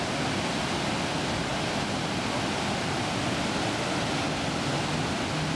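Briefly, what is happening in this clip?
Iguazu Falls: a steady, loud rush of water from the cascades, an even unbroken noise.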